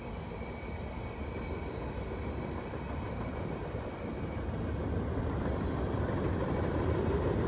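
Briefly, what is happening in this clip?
Freight cars rolling past at steady speed: steel wheels on rail make a continuous rumble.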